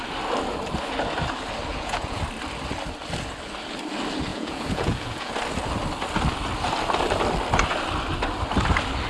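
Mountain bike riding over a dirt trail: wind buffeting the microphone over a steady rumble of tyres on dirt, with a few short knocks and rattles from the bike over bumps near the end.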